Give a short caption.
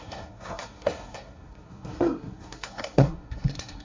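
Plastic shrink-wrap crinkling and tearing off small cardboard trading-card boxes as they are unwrapped and handled, with irregular crackles and a few louder knocks of boxes set on the table.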